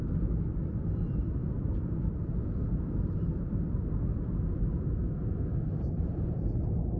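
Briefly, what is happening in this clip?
Steady rushing drone inside an Airbus A320 cabin, from the engines and the air streaming past. A few faint clicks and knocks come from a plastic seatback tray table being unlatched, lowered and folded back up.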